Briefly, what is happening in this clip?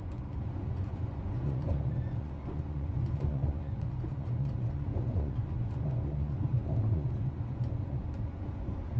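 Interior running noise of a Bombardier AGC B82500 regional train rolling along at speed: a steady low rumble from the running gear, with scattered light knocks.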